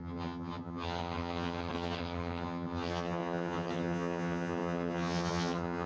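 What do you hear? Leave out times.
Wind buffeting the phone's microphone on a moving vehicle, loud and gusty throughout.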